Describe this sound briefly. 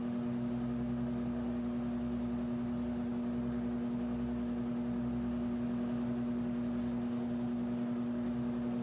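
Steady hum at a constant pitch over a faint even hiss, with no other events.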